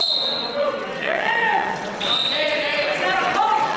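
Raised voices of coaches and spectators shouting in an echoing gymnasium during a wrestling bout, with two short, high-pitched squeaks, one just after the start and one about two seconds in.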